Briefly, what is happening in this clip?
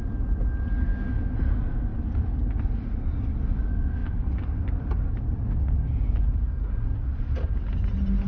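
Steady low rumble of a car driving, its engine and road noise heard from inside the cabin, with a few faint clicks.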